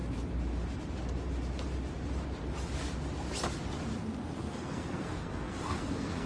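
Neoprene wetsuit being smoothed out and handled on a workbench: soft rubbing with a few brief clicks, the sharpest about three and a half seconds in, over a steady background hiss.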